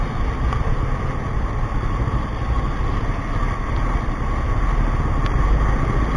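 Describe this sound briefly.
Motorcycle engine running steadily while riding in city traffic, with wind and road noise on the microphone.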